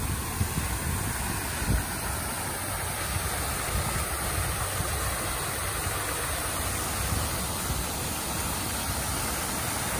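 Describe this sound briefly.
Park fountain jets spraying up and splashing back into a pond: a steady rushing of falling water.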